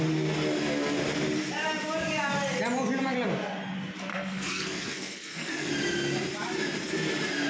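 A small motorcycle engine running steadily after a clutch plate change, with indistinct voices over it.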